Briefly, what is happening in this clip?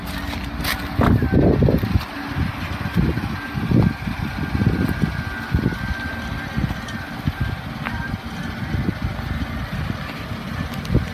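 Clicks.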